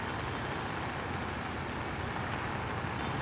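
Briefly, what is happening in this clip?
Steady hiss of heavy rain mixed with road traffic and running engines.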